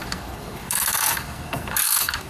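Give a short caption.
Hand ratchet with an extension and 10 mm socket undoing a VANOS solenoid bolt.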